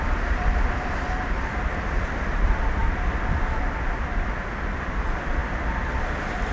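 Wind buffeting an exposed microphone: a steady rush with a fluttering low rumble and no breaks.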